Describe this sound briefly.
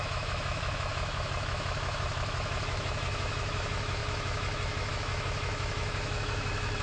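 Scania DC07 diesel engine of a Fencer F1 bus idling steadily, heard up close at the open rear engine bay.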